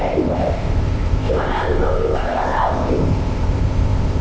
There's nothing more full of energy and passion than an Italian couple arguing. You can even hear and feel the dynamic on the street.